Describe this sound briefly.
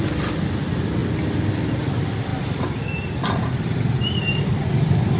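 Motorbike and three-wheeler engines in slow street traffic close by, a steady drone, with a few short clinks and knocks.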